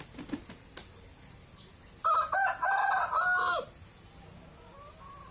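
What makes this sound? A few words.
rooster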